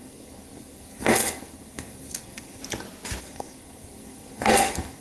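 A table knife slicing a banana on a plate, the blade knocking sharply on the plate twice, about a second in and near the end, with faint small clicks of cutting between.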